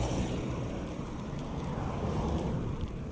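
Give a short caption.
Wind buffeting a handlebar-mounted camera's microphone and mountain-bike tyres rolling on a dirt road during a descent, with occasional sharp clicks.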